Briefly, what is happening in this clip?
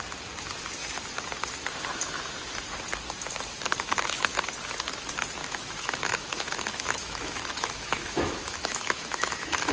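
Rain falling steadily, with many small irregular drops spattering close by.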